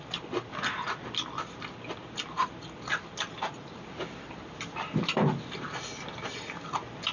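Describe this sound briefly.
Close-up eating sounds from a person eating rice with his fingers: chewing and mouth clicks scattered throughout, with a couple of short breathy rushes.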